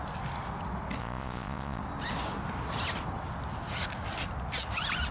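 Zip on a mesh carp weigh sling being pulled in several short rasps, with the sling's nylon fabric rustling as it is handled.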